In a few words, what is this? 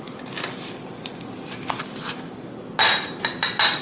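spoon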